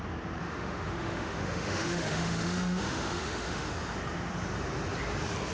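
Car engine and road noise heard from inside the cabin while driving: a steady low rumble, with a short louder hum about two seconds in.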